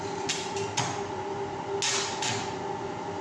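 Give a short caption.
Electric arc welding on steel bars.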